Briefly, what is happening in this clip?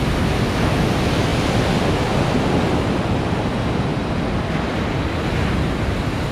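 Artificial wave pool water breaking and washing: a steady rush of water noise that swells and eases, mixed with wind on the microphone.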